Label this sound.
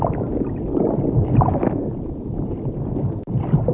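water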